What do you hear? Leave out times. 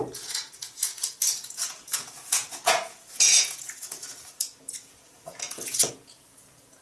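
Cutlery and dishes being handled.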